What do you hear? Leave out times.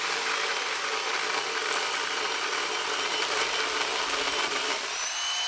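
WORX 40V battery-powered electric chainsaw cutting through a dead tree branch in three long runs, going fully silent between them when the trigger is released.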